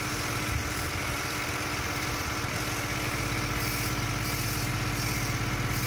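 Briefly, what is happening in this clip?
Gas pressure washer engine running steadily under a steady high hiss of spraying water.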